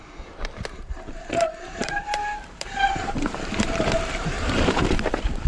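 Mountain bike descending a rough, rocky track: the tyres and frame rattle and knock over the stones, and there are a few short high squeals, typical of the brakes. The rolling noise builds toward the end.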